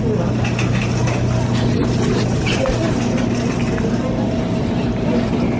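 Supermarket background: a steady low hum with faint voices, and a couple of light clicks about one and a half and two and a half seconds in.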